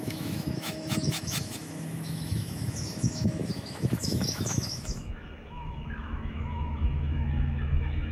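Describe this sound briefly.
Hands crumbling and rubbing punkwood into powder: an irregular run of soft crackles and scratches, with birds chirping faintly throughout.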